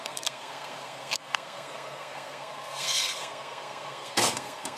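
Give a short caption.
Metal cookware being handled on a gas stove.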